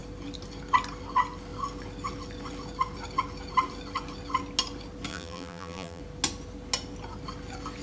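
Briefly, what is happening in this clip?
A metal spoon stirring warmed stock and peanut butter in a glass measuring jug, clinking irregularly against the glass.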